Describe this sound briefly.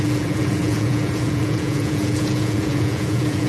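Chicken pieces sizzling in hot oil in a non-stick pan, with fine crackling over a steady hum.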